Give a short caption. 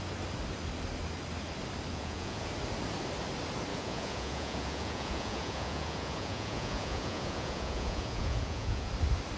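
Sea surf washing steadily on a sand beach.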